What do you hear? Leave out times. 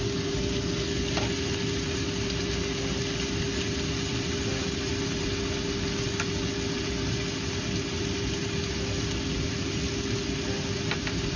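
Shallots, ginger and chicken livers sizzling in hot oil in a nonstick frying pan, stirred with a silicone spatula. A steady low hum runs underneath.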